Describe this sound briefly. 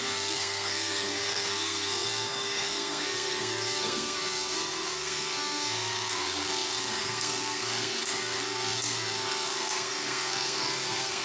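Electric dog-grooming clippers running steadily with an even motor hum.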